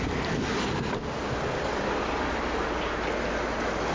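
Wind rumbling on a handheld microphone, with one sharp knock about a second in.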